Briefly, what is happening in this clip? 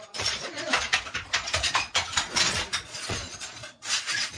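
Old ceramic floor tiles being broken up with hammers: a quick, irregular run of sharp hammer taps, with loose tile shards clinking and clattering against each other.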